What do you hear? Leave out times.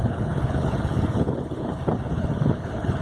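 Kawasaki ER-6n's 649 cc parallel-twin engine running steadily at road speed, mixed with wind rushing over the microphone.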